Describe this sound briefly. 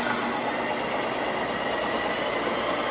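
Ninja Creami Deluxe ice cream maker running steadily.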